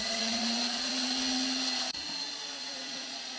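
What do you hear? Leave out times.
Electric dry spice grinder starting up and running with a loud motor whine and a hiss of whole spice seeds being ground to powder.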